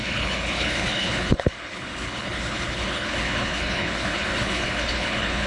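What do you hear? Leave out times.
Toilet tank fill valve hissing steadily as water runs into the tank.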